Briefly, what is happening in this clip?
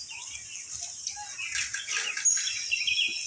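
Birds chirping and calling on and off over a steady high-pitched hiss, broken by a few sharp clicks.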